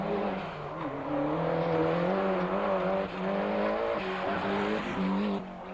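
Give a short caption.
Rally car engine at full throttle as the car approaches on a dirt stage, its pitch climbing and dipping through gear changes. It grows louder.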